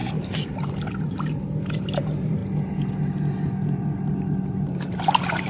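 Shallow bay water trickling and sloshing around a wading angler as a hooked fish is drawn in, with splashes in the last second or so as the fish thrashes at the surface beside his hand. A steady low hum runs underneath throughout.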